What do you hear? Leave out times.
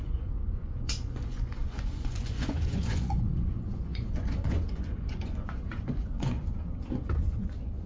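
Scattered light clicks and clinks over a low steady hum: a dog in a harness moving about on a mat, its metal harness fittings clinking.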